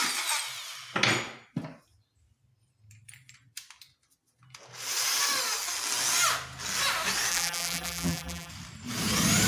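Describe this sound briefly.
A handheld power drill working into a plywood cabinet panel in about six separate runs.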